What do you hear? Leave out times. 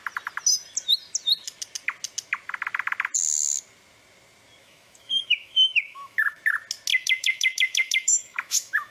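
Nightingale singing.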